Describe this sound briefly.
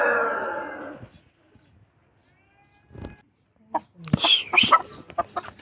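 Aseel rooster crowing.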